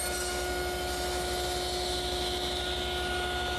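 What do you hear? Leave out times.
Table saw ripping a large sheet of plywood: the steady hum of the motor and blade with the hiss of the cut on top.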